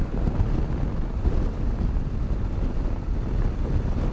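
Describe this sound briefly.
Steady wind rushing over the helmet or body-mounted camera microphone of a motorcycle riding at road speed, with the bike running low underneath.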